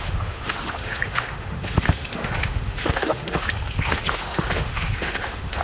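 Water sloshing and splashing close to the microphone as a swimmer moves at the surface, with a low rumble of wind and water buffeting the microphone.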